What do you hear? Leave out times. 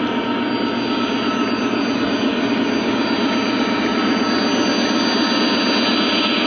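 Lionel Legacy Conrail SD70MAC O-gauge model locomotive and its freight cars rolling along three-rail track.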